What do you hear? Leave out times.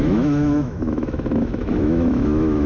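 Engine of a Senior Mini class off-road racer, heard from on board, revving up and falling back over and over as the throttle is worked around the track. A steady low rumble of wind and ground noise runs underneath.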